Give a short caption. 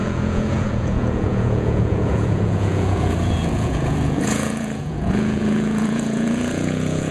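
Dirt-track stock car engine running hard, its pitch rising and falling as the throttle is worked through the turns.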